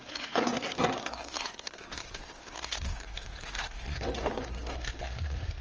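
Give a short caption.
Plastic biscuit wrappers being torn open and crinkled, with Oreo biscuits dropping and clattering into a steel bowl in irregular bursts.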